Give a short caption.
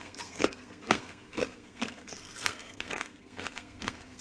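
Crushed coloured ice being bitten and crunched between the teeth.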